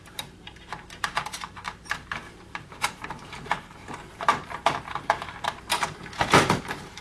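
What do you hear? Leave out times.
Irregular small clicks and taps of a screwdriver working screws out of a projector's plastic housing, with plastic parts and wires being handled.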